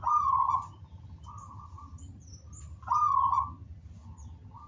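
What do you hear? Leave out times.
Zebra doves (perkutut) cooing.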